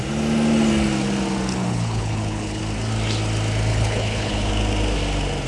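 Chrysler 300's 3.6-litre Pentastar V6 catching on start-up, its revs flaring in the first second, then falling back and settling into a steady idle.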